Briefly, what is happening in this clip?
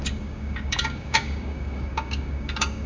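Scattered light clicks and taps at uneven intervals, from tools and hardware being handled during the install, over a low steady hum.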